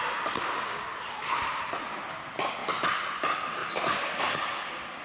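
Irregular sharp pops of pickleball paddles hitting plastic balls on several courts at once, echoing in a large indoor hall.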